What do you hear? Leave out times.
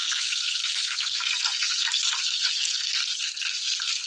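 Spring rolls deep-frying in hot oil: a steady sizzle with fine crackling that thins out as they are lifted from the oil in a wire strainer.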